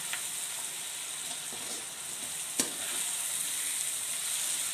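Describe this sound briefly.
Onion-tomato masala sizzling in oil in a metal kadai while a perforated metal spoon stirs it, scraping and clicking against the pan now and then, so that it does not stick to the bottom.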